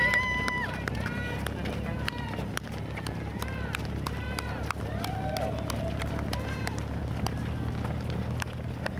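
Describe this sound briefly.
Runners' footsteps patter on asphalt while people call out at intervals.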